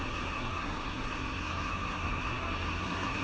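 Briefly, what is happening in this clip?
ATV engine running as it rides a trail.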